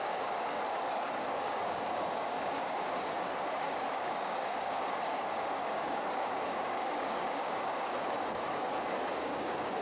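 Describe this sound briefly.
Thai ordinary passenger train running steadily on an elevated concrete track, heard at an open carriage window: a constant rushing rumble of wheels on rail. A faint thin high whine sits over it, with a few brief clicks.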